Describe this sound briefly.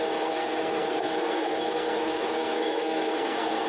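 Robinson R22 helicopter in flight, heard from the cabin: a steady drone of engine, rotors and drivetrain, with an even hum of several tones over a constant hiss.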